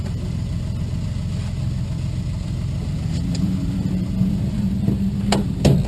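Light aircraft piston engine idling steadily, with two sharp clicks about five and a half seconds in.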